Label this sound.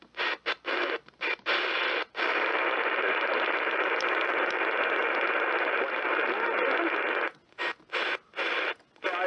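radio static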